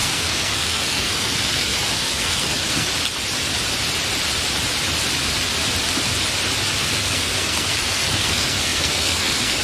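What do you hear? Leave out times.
Heavy rain falling steadily: a dense, even hiss with scattered taps of individual drops.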